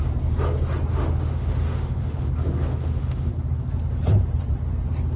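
Soft rubbing strokes, a few in a row, over a steady low hum, with one dull knock about four and a half seconds in.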